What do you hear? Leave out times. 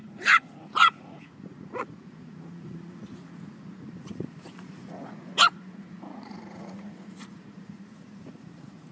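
Small dogs at play.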